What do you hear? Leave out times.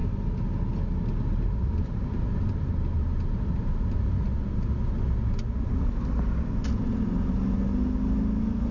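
Chevy Silverado 2500's 6.0-litre LQ4 V8, stock intake and exhaust, on a full-throttle acceleration run. Over steady road and engine rumble.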